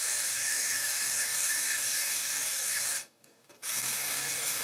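Lego electric motor and gears driving Lego linear actuators, a steady whirring with a high whine. It stops about three seconds in and starts again under a second later as the lift car changes direction.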